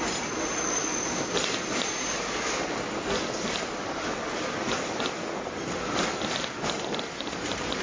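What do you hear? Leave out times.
Hong Kong double-decker electric tram running on street track, heard from on board.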